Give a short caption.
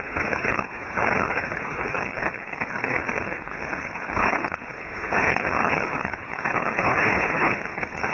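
Shortwave static from a receiver in sideband mode.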